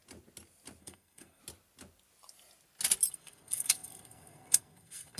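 Key ring jangling from the ignition of a 1974 Pontiac Firebird, with a run of short knocks in the first two seconds as the accelerator pedal is pumped before a cold start. From about three seconds in comes a louder, denser jangle as the key is worked in the ignition.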